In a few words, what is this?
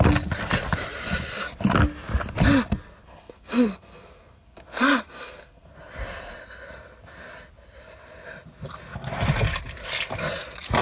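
crying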